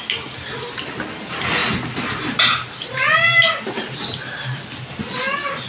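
A cat meowing twice, each call rising then falling in pitch. The first, about three seconds in, is the louder one, and a sharp click comes just before it.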